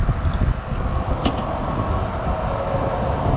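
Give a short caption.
Wind buffeting the microphone: a steady, gusting low rumble with a few small handling clicks.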